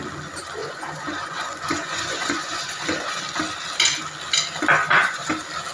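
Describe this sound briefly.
Wooden spatula stirring grated coconut and soaked garden cress seeds in a nonstick pan, scraping and knocking against the pan over a low sizzle of ghee.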